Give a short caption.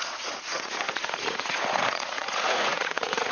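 Footsteps crunching through packed snow, a continuous crackly crunch with many fine clicks.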